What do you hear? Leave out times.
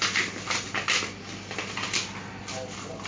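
Dessert-mix sachet crinkling as it is shaken and squeezed, the powder pattering softly into a mixing bowl, with a few sharp crackles of the packet spread through.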